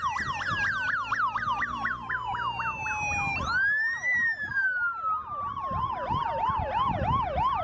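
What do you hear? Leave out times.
Sirens of several convoy vehicles sounding together: slow rising-and-falling wails that overlap one another.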